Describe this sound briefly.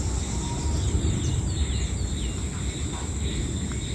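Evening outdoor ambience: a steady high insect drone with crickets in two constant pitch bands, scattered short bird chirps, and a steady low rumble underneath.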